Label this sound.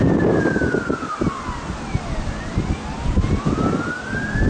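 siren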